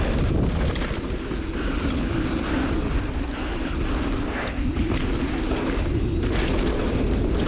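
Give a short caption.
Wind buffeting the microphone and mountain-bike tyres running over a rough trail, with frequent knocks and rattles from the bike hitting bumps.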